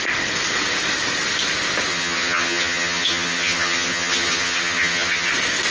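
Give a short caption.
Gram-flour and potato pakoras deep-frying in hot oil in a frying pan: a steady sizzle with many small crackling pops.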